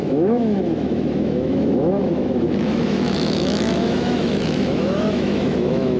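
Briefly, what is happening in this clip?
Several sport motorcycles idling together, with throttle blips that rev up and drop back again several times.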